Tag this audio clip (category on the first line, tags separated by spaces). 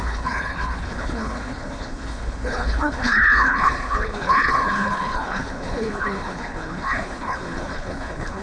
Soundscapes > Nature
nature raspberry-pi